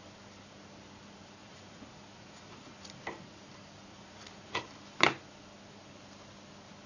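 A few light clicks and taps from handling at a fly-tying vise, scattered over about two seconds, the last and loudest a little past the middle, over a faint steady hum.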